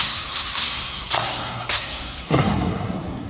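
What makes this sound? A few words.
footsteps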